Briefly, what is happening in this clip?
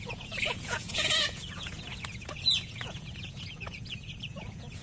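A flock of free-range village chickens, hens with their chicks, clucking and cheeping continuously while they feed.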